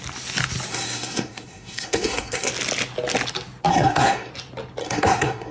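Clear plastic wrap and a paper sheet around a rolled diamond-painting canvas crinkling and rustling as it is handled, with a few sharper crackles about four and five seconds in.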